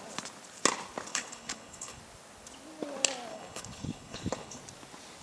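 Scattered sharp knocks of tennis balls bouncing or being struck on an outdoor court, half a dozen or so at uneven intervals. A few faint rising-and-falling calls sound between them.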